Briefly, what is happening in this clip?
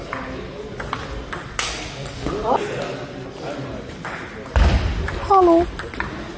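Table tennis ball clicking back and forth off the bats, one faced with medium pimples and one with anti-spin rubber, and off the table in a rapid, irregular run of rallies, echoing in a large sports hall.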